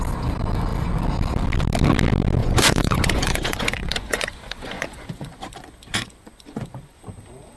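Car crash: steady road noise inside a moving car, then a loud collision about two and a half seconds in, followed by a couple of seconds of clattering and scraping debris and scattered knocks that thin out.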